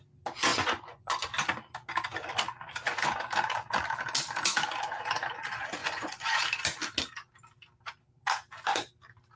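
Manual die-cutting machine in use: clear cutting plates clacking as they are set on the platform, then the plate sandwich cranked through the rollers with a continuous rasp for about five seconds, and a couple of sharp clacks near the end as the plates are taken off.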